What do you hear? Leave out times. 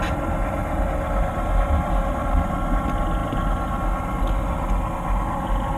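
EMD F7 diesel engine sound from an HO-scale model locomotive's Soundtraxx DCC sound decoder, running steadily with a low rumble. A few short clicks cut through.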